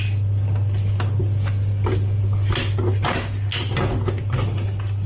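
Stainless steel pressure cooker lid being pressed and twisted onto the pot, giving irregular metal clicks and scrapes as it is hard to lock shut.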